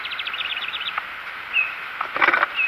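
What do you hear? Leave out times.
Birds calling.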